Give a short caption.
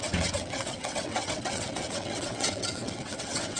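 Wire whisk beating custard of milk, egg yolks and cornflour in a metal pot, in fast continuous scraping strokes against the pot as it heats.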